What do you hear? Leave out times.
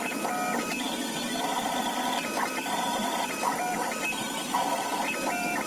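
Large-format DIY 3D printer working.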